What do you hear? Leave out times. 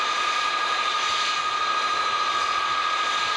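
KC-135A's Pratt & Whitney J57 turbojets running during a ground engine run, a high steady whine over jet roar.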